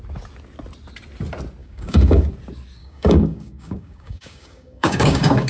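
A padded gear bag handled and dropped into a pickup truck bed: two dull thumps, then a longer scuffing as it slides over the bed liner, cut off abruptly near the end.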